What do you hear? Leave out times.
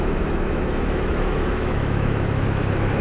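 Steady engine hum with wind and road noise from a moving vehicle, heard from on board.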